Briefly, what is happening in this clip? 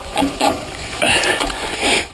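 Mountain bike being handled by hand after its chain has come off: a run of metallic clicks and rattles from the chain and drivetrain, mixed with scraping and rustling.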